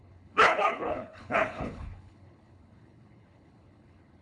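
Siberian husky giving two loud play barks about a second apart.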